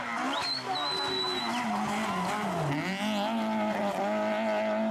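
Rally car's engine running flat out through a gravel corner, its note dipping about halfway through and then climbing steadily again, with gravel noise from the tyres. A thin, steady high whistle-like tone sounds for about a second near the start.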